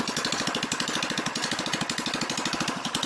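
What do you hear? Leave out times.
Small gasoline engine of the kind used on small boats, running steadily with a fast, even chatter of firing strokes as it drives a small pump head that pumps water out of a ditch.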